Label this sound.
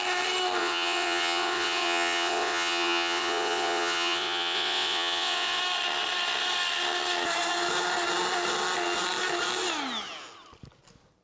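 die grinder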